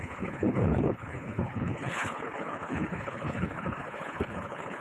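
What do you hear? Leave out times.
Concrete mixer's engine running steadily, with occasional knocks and clanks over it.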